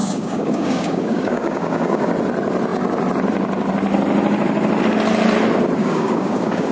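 Scania 164's V8 diesel engine running as the tanker truck pulls along the street: a steady engine note that swells a little past the middle, with some wind on the microphone.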